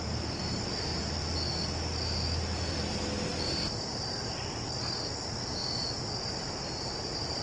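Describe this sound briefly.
Evening chorus of crickets.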